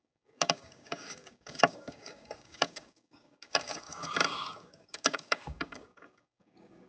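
Handling noise: a run of sharp clicks and knocks, with a brief rustle about four seconds in.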